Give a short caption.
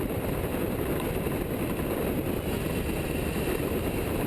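Motorcycle riding at steady road speed, its engine and the rushing wind on the bike-mounted microphone blending into one continuous low roar.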